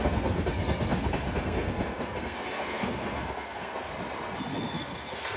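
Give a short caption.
Passenger coaches of an express train passing at speed, the wheels clattering over the rail joints with a heavy rushing rumble.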